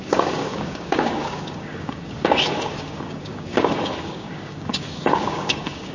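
Tennis ball struck by rackets in a serve and a baseline rally on a hard court: six sharp strikes roughly every second and a half, with fainter knocks between from the ball bouncing and the players' feet.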